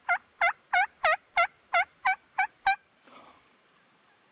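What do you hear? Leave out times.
Elk diaphragm mouth call blown as a turkey call.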